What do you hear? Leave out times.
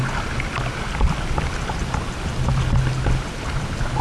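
Sea water sloshing and lapping against a waterproof camera riding at the surface, with irregular splashes from swimmers' strokes and kicks. A steady low hum runs underneath.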